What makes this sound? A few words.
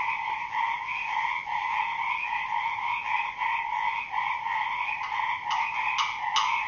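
frog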